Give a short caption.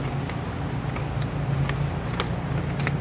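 A steady low hum, with a few light clicks and crinkles of a vinyl wheel skin's backing paper being handled and peeled.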